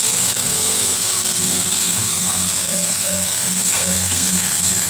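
Poppy-seed and green-chilli paste sizzling steadily in hot oil in a pan as a little water is poured in from a plastic bottle.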